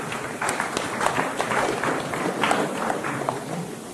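Rustling and irregular light knocks from a handheld microphone being handled as it is passed from one person to another.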